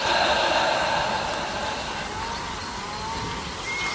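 A person's slow audible breath, faint, loudest in the first second and then trailing off.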